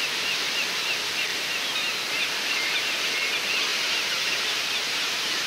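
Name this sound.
bird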